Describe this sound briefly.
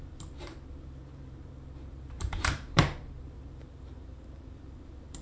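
Typing on a computer keyboard.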